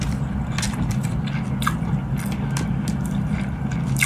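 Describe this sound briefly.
A person chewing a mouthful of rice and ham up close, with scattered sharp clicks of a plastic spoon and fork against a plastic food container, over a steady low hum.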